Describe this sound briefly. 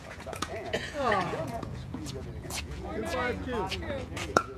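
Pickleball paddles hitting the plastic ball in a rally.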